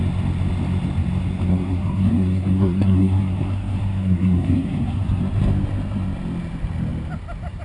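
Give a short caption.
Quad engine running and revving in a deep muddy water hole, the note rising and falling as the ATVs work around a stuck Can-Am 500.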